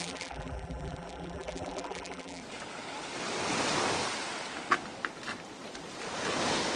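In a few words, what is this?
sea waves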